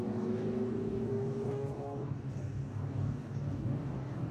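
Air-cooled VW Beetle race cars running on the circuit at a distance: one engine climbs slowly in pitch as it accelerates for about two seconds, then fades, over the steady drone of other engines.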